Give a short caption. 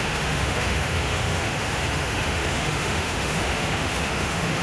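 Heavy rain falling steadily on a wet street, a constant hiss. Now and then there is a low engine hum from vehicles passing on the wet road.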